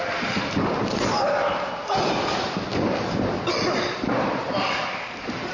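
Pro wrestling ring: a few sharp thuds and slams of bodies and feet on the ring canvas, with voices calling out throughout.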